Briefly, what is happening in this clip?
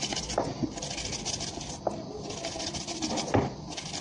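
An LPG regulator's diaphragm being worked and scrubbed with a toothbrush in a bucket of water to soften and lift the deposits.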